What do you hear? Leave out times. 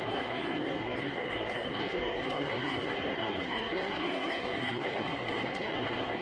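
A Mitsubishi Crystal Mover automated people mover running on its rubber tyres along a concrete guideway, heard from inside the car. A steady rolling noise carries several steady high-pitched tones over it, holding even throughout.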